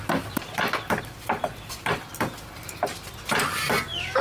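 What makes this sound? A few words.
rooster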